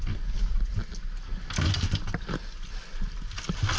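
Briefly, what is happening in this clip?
Underwater camera sound.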